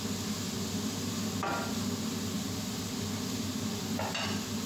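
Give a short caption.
Ampalaya and egg frying in a stainless steel pan, sizzling steadily, while a spatula stirs and knocks against the pan.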